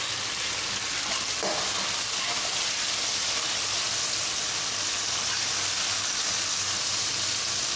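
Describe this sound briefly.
Scrambled egg and tomato sizzling in oil in a wok over a gas flame, with a steady hiss. A metal spoon scrapes and knocks against the wok now and then as the food is scooped out, most often in the later part.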